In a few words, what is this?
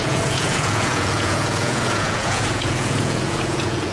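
vehicle engine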